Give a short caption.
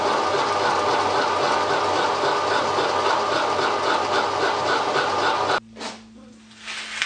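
A milling machine running and drilling into an aluminium disc clamped on its table.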